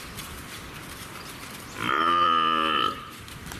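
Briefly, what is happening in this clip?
An animal call.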